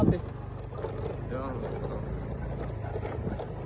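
A vehicle's engine running with a steady low hum as it moves slowly along a rough dirt track. A voice is heard briefly at the start and faintly again near the middle.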